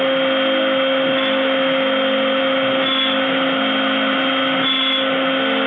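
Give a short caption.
CNC router spindle running steadily with a high whine while a small end mill cuts the wooden workpiece turning on the rotary axis.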